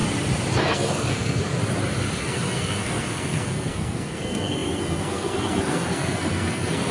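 Steady low rumble of passing motor vehicles.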